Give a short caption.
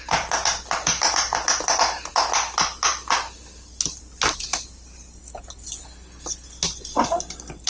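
Silicone pop-it fidget toy bubbles pressed in by fingers, giving quick runs of small pops.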